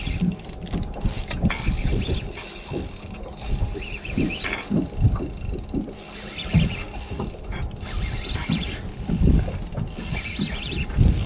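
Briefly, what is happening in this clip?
Spinning reel being cranked to bring in a hooked fish, its gears whirring and clicking as the handle turns, over irregular low buffeting.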